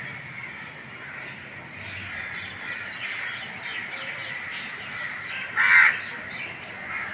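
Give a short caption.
A bird calling outdoors.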